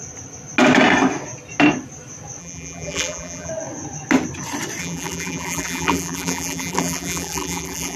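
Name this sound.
ladle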